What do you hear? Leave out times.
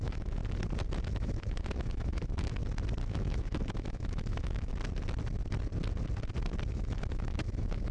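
Wichawk open-cockpit biplane in flight: its engine running under heavy, steady wind buffeting on the microphone.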